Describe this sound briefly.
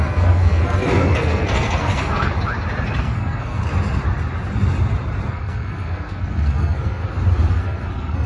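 Double-stack intermodal container train rolling past.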